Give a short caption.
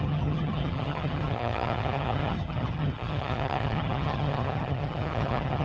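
A steam-hauled passenger train passing, its wheels clattering over the rail joints.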